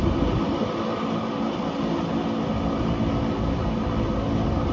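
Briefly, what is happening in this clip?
Wengernalpbahn electric rack-railway train running, a steady rumble with a constant hum.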